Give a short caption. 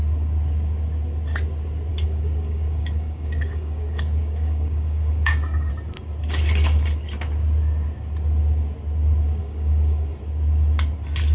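Miniature stainless-steel toy pots, cups and lids clinking as they are set down one at a time on a concrete floor, a dozen or so scattered clinks under a steady low hum.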